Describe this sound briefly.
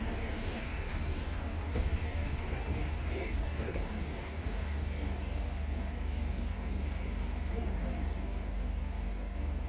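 On board a London double-decker bus in motion.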